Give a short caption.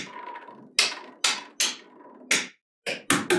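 Small magnetic balls clicking and clacking as strips of balls are pressed onto a wall of magnet-ball building: a few separate sharp clicks.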